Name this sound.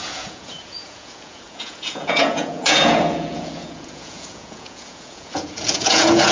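skip wagon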